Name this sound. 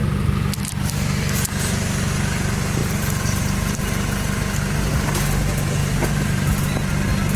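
car engine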